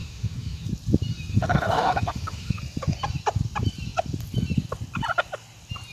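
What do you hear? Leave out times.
Chickens, hens and a rooster, clucking in short calls while they feed, with many quick pecking taps on the ground.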